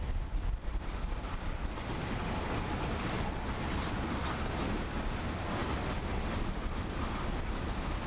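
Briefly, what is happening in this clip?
Wind buffeting the microphone: a steady low rumble with a hiss over it.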